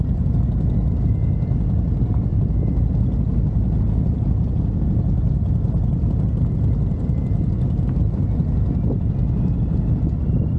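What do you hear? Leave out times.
Motorcycle engines running as the bikes ride off, with the nearest bike giving a loud, steady low rumble.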